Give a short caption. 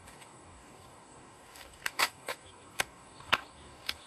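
Sticky tape crackling and snapping as it is pulled and peeled off disposable gloves.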